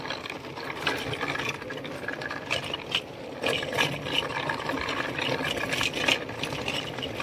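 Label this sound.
passing vehicle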